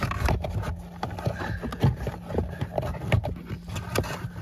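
New pleated cabin air filter being slid by hand into its plastic housing in a 2021 Tesla Model 3: irregular knocks, taps and scrapes of the filter frame against the housing.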